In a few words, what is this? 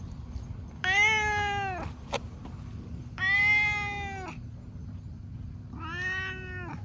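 cat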